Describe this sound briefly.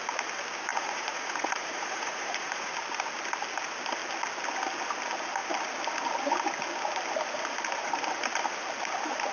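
Underwater sound in shallow reef water: a steady watery hiss dotted with irregular sharp clicks and crackles.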